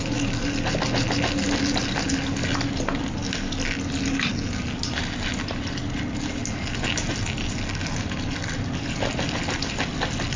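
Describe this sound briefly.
Tap water running and splashing onto cubed eggplant in a plastic colander while hands turn the pieces to rinse them; a steady, even rush of water.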